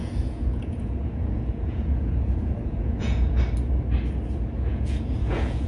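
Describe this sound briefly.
Small beads being handled.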